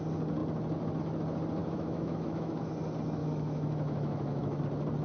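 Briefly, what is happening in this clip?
Sakpattana KM-D No.2 rice combine harvester running steadily under load while cutting and feeding rice: its 220 hp turbo diesel engine drones with a steady hum, along with the clatter of the reel, auger and threshing drive. The pitch sags slightly a few times as the load changes.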